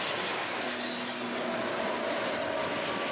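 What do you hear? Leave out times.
Freight train hauled by diesel locomotives rolling past, with steady wheel-and-rail noise and the clack of wagons over the rail joints.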